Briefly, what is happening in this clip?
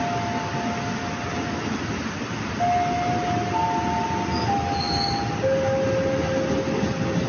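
KRL Commuterline electric train running along the platform and slowing to a stop, a dense steady rumble of wheels and motors. Over it, a slow tune of held notes steps up and down and carries on after the train has stopped.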